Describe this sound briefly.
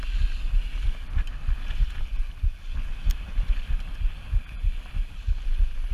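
Wind buffeting the chest-mounted action camera's microphone as a downhill mountain bike descends fast over a gravel trail, with tyres crunching on loose gravel and short rattling clicks from the bike.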